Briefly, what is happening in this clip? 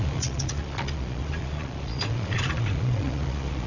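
Irregular sharp clicks and cracks from pangi (kepayang) seed shells being cracked and prised open in a hand-lever steel tool, with shell pieces handled and dropped, over a steady low hum.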